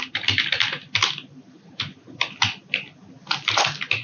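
Typing on a computer keyboard: quick, irregular keystrokes in short runs with brief pauses, heard faintly.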